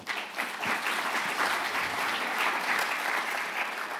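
Audience applauding, starting just after the start and dying away near the end.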